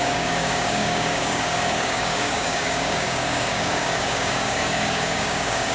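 Steady background room noise: an even hiss with a faint low hum, unchanging throughout.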